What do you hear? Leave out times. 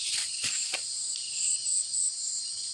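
Steady high-pitched insect chorus.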